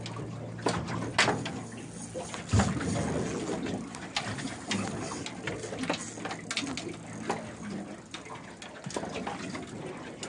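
Water sloshing and splashing against a small boat's hull, with scattered knocks and clunks.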